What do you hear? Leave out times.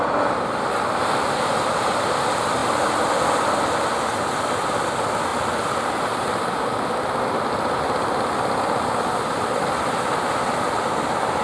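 Steady rushing of surf mixed with the running engines of small outrigger fishing boats coming in through the waves, with no distinct events.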